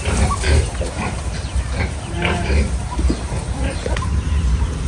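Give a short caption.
Pigs grunting in short, scattered calls over a steady low rumble.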